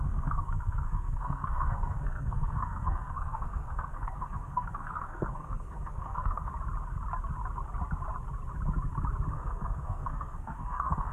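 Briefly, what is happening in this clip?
Underwater sound picked up by a submerged camera in a river.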